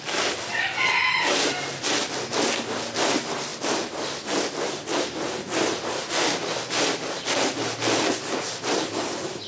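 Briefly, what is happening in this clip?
Stiff plastic-bristled push broom scrubbing a soapy, wet rug on concrete in quick, steady back-and-forth strokes, each a wet rasping brush sound.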